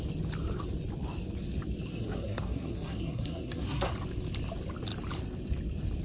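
Steady low rumble of wind and water around a small fishing boat, with a few faint clicks.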